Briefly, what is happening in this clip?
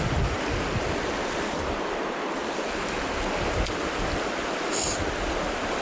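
Steady rush of river water running over shallow riffles.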